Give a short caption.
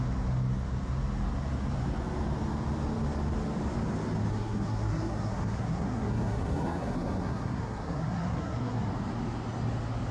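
City street traffic: car engines running and vehicles passing at a steady level.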